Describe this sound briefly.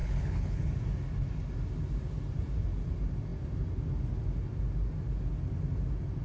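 Steady low rumble of a car's engine and tyres, heard from inside the cabin while driving along a city street.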